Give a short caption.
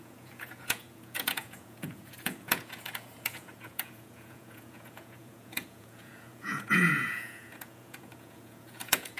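Irregular sharp clicks and taps of a SOG multi-tool's pliers working at the screw terminals and wires of a wall thermostat's base plate, prying the wires free.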